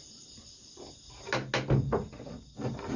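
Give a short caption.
Crickets chirring steadily in the night.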